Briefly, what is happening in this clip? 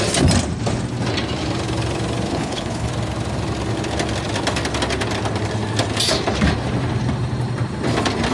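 Natural-gas automated side-loader garbage truck running while its hydraulic arm grabs, lifts and tips a wheeled trash cart into the hopper.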